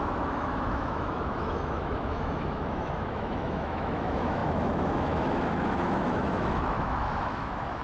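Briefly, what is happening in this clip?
Road traffic passing on a wide city avenue.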